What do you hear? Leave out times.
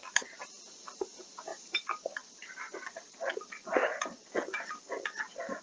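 Close-up eating sounds of a person chewing and smacking on a mouthful of rice, with many short irregular wet smacks and occasional sharp clicks.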